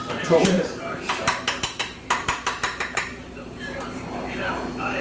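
Metal spoon clinking and scraping against a nonstick frying pan while eggs are cooked, in a quick run of strokes about five a second through the middle, then quieter.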